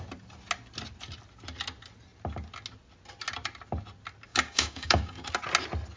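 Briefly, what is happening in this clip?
Irregular light clicks and taps of a small focus motor, its wires and the sheet-metal frame being handled and seated inside an opened Kodak 760H carousel slide projector.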